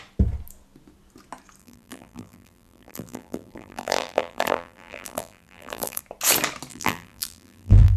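Drinking from a plastic sports-cap bottle: the plastic crinkles and there are gulps, with scattered small clicks. About seven and a half seconds in, a loud low thump as the bottle is set down.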